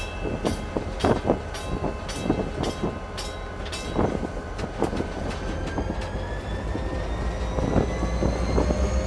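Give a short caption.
EMD SD40-2 diesel-electric locomotive heard from inside its cab, its turbocharged 16-cylinder two-stroke engine loading up as the train gathers speed.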